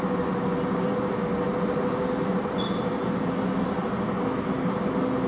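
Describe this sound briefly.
Steady machinery hum over a wash of city noise.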